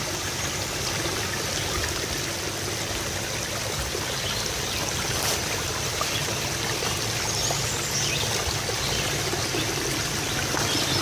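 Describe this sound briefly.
Small woodland creek trickling steadily over rocks.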